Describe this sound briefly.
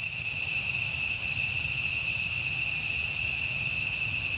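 Steady, high-pitched chorus of insects ringing without a break, over a low steady rumble.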